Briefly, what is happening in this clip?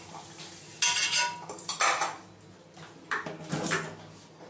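A metal spoon scraping and clinking against a black iron kadai as fried potato pieces are scooped out of hot oil, over a steady sizzle of frying.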